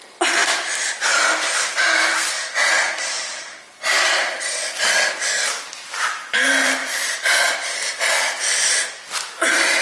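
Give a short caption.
A woman breathing hard and rhythmically from exertion during side plank leg raises.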